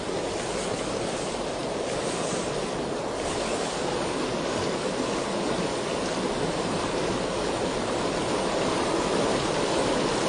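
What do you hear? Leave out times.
Shallow river riffle running over stones: a steady rush of water, slowly growing a little louder.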